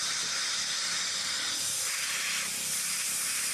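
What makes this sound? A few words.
cutting torch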